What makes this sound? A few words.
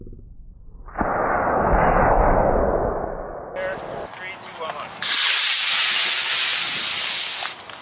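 rocket motor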